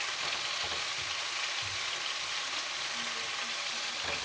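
Finely chopped onion sizzling steadily in hot oil in a frying pan, stirred now and then with a slotted spatula. The sizzle grows louder just before the end.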